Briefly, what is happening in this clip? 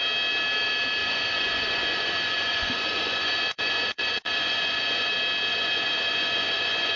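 News helicopter noise over the open live feed: a steady rush with several high, steady whining tones.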